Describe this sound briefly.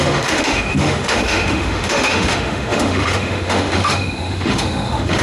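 Roller coaster train rolling slowly along steel track, clattering.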